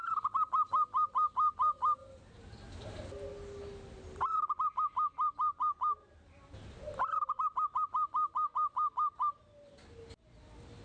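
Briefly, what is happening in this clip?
Zebra dove (perkutut) calling.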